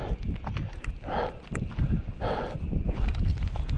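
Hiker's footsteps on a dirt trail, an uneven run of low thuds, with heavy breathing: three breaths about a second apart.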